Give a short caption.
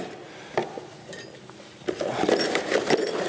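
Metal rotisserie parts (spit, forks and brackets) clinking as they are lifted out of a cardboard box and set down on a concrete floor. A few separate clicks come first.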